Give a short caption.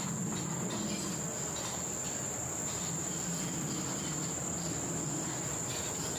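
Insects trilling: one steady, unbroken high-pitched buzz, faint, over a soft low hum of outdoor ambience.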